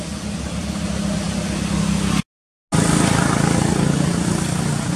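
Steady low hum of a motor vehicle engine running. The sound cuts out for about half a second a little over two seconds in, then comes back louder.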